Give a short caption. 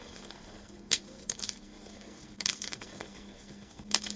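Dyed gym chalk crushed by hand.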